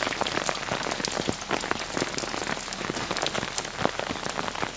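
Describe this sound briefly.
Steady, dense patter of wet snow and melt drops landing on roofs, branches and the ground during a heavy, wet snowfall.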